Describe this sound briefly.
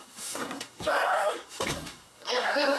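A person's angry yelling and screaming in about five bursts, with a few sharp thumps from a mattress and bedding being thrown about.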